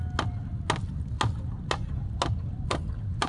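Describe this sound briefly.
A wooden stake being pounded into hard, dry ground.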